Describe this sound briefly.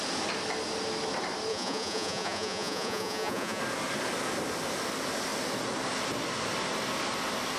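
Sawmill saw-line machinery running: large electric motors, conveyors and cutting heads making steady mechanical noise.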